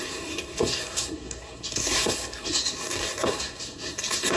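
Knife slicing down through a half onion and striking the cutting board, four cuts about a second apart, the last one loudest.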